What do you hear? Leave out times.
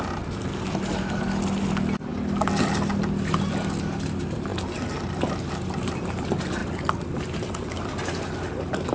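Small waves lapping at the lake's edge.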